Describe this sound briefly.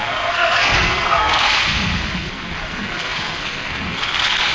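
Roller hockey play.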